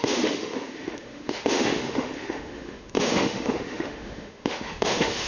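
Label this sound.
firework barrage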